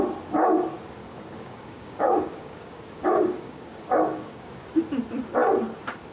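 A dog barking in short single barks, about seven at uneven intervals, with a couple of smaller yips in among the last few.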